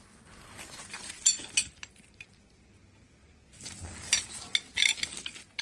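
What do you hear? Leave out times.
An old Record No. 6 cast-iron G clamp being handled: light metallic clinks and knocks as it is picked up, moved and set down.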